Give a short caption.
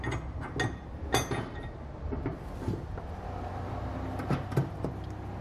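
Small steel fasteners clicking and clinking as a split lock washer and hex nut are fitted onto a carriage bolt and threaded on by hand.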